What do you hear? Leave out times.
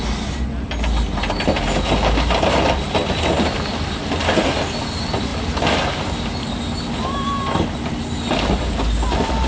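Heavy diesel earthmoving machinery working, its engine running steadily under dense metallic clanking and a thin high squeal.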